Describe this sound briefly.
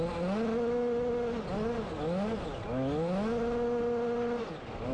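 Engine of a 1/5-scale RC rally car revving up and down over and over as it is driven hard on dirt.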